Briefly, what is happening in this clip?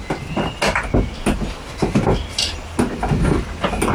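Saw chain being fitted onto an Alpina ACS 46 chainsaw's guide bar by gloved hands: irregular light metallic clicks and small rattles of the chain links against the bar.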